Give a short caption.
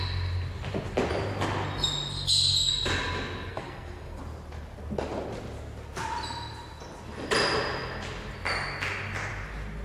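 A real tennis rally: the solid ball knocking off racket strings.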